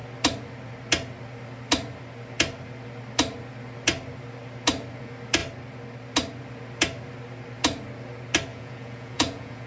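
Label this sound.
flasher relay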